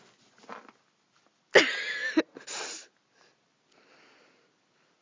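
A sneeze-like burst about one and a half seconds in: a short loud voiced blast, then a hissing puff of breath just after.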